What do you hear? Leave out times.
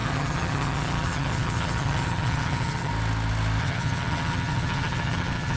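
Engine of a REED A30HP concrete line pump running steadily at a constant speed, its pitch unchanging throughout.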